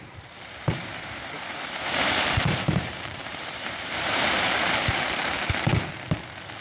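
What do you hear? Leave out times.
Aerial firework shells bursting: a string of sharp bangs.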